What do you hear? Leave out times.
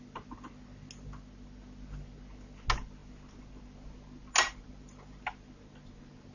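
Elektronika D1-012 turntable being set to play: scattered sharp clicks and knocks as the tonearm is handled.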